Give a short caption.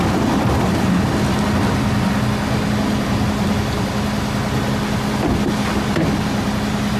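Rear loader garbage truck's engine idling steadily.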